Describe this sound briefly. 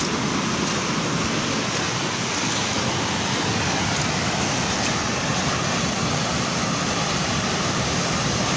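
Steady rushing roar of a swollen river in flood, its turbulent water churning in rapids.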